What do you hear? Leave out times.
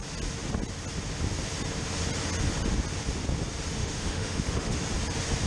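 Wind buffeting the microphone over the steady rush of spray thrown up by a motor yacht's hull running at speed.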